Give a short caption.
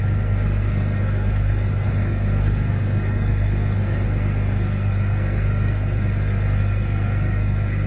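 Heavy wrecker tow truck's diesel engine idling steadily.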